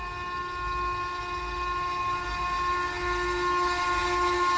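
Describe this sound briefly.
Locomotive horn of the approaching Tejas Rajdhani Express held in one long unbroken blast, growing steadily louder as the train closes in at speed, with the low rumble of the train rising underneath.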